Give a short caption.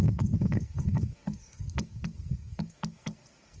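Gusty low rumble of wind buffeting the camera's built-in microphone, swelling and dropping away, with scattered sharp clicks and knocks throughout.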